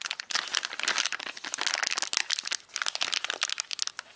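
Clear plastic parts bag crinkling and crackling as hands grip and pull at it to get the sealed bag open.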